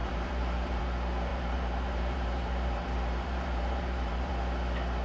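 Monarch 10EE engine lathe running steadily at speed while turning a small steel part, a constant low hum with an even mechanical whir over it.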